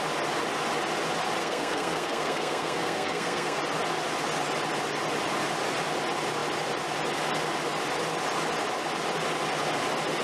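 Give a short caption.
Demolition excavators working, a long-front Liebherr R 950 Demolition among them: a steady, even drone of diesel engines and hydraulics, with no sharp impacts standing out.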